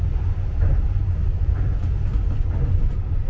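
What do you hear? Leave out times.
Steady low rumble inside a Tokyo Monorail car running along its elevated guideway.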